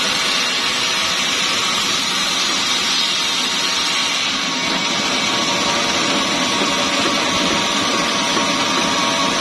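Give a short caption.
Sawmill band saw running and cutting lengthwise through a small-leaf acacia log, a loud, steady machine noise throughout.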